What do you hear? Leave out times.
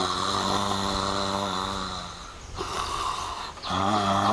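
A person snoring.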